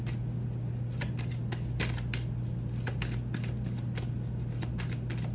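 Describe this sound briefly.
A thick deck of tarot cards being shuffled by hand: a run of quick, irregular clicks.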